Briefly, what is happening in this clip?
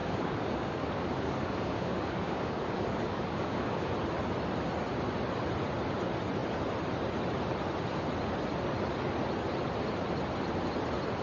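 Steady rushing of a small waterfall cascading into a rock pool, an even wash of water noise that does not change.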